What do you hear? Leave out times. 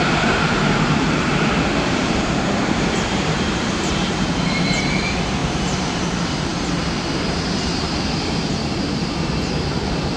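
Boeing 787-9 Dreamliner's turbofan engines running as the airliner taxis and lines up on the runway: a steady jet engine rumble with a faint high whine.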